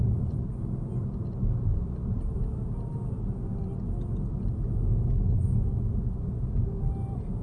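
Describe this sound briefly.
Car driving along a city road, heard from inside the cabin: a steady low rumble of tyres and engine.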